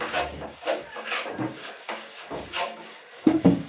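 Wooden teak chairs scraping and rubbing against each other as one is worked out of a tightly packed stack, in a series of short scrapes, then a few sharper wooden knocks near the end as it is set down.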